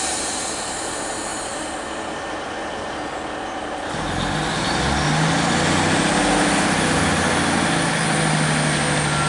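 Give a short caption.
Class 150 Sprinter diesel multiple unit pulling away from the station.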